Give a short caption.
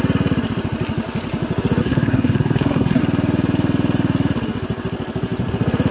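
Motorcycle engine running while riding a rough dirt track.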